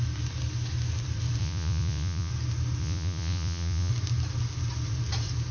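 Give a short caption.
Vegetables sizzling on a hot teppanyaki steel griddle, an even frying hiss with occasional light clicks, over a steady low hum.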